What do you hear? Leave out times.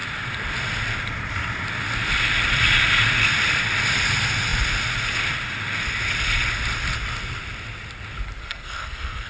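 Skis sliding and carving over packed, groomed snow.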